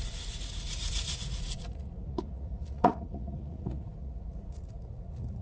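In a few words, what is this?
gravel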